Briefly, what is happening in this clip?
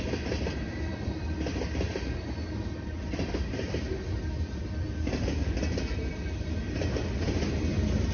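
Freight train cars rolling past, a steady heavy rumble with steel wheels clicking over the rail joints and a faint high wheel squeal.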